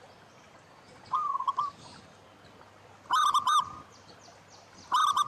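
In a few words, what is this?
zebra dove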